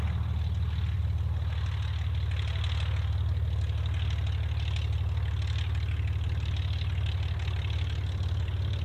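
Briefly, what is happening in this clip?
Light propeller aircraft's piston engine running at low power, a steady low rumble.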